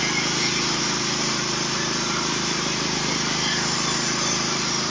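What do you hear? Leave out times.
Norwood HD36v2 portable bandsaw mill sawing through an oak log.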